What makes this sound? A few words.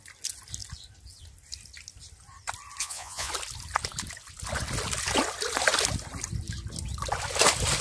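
water splashing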